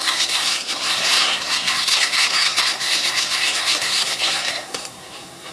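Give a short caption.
Wire whisk stirring gravy thickener into hot pan juices in a roasting pan.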